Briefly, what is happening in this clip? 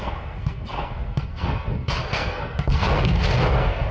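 Scattered blank gunfire, about four sharp single shots spaced well apart.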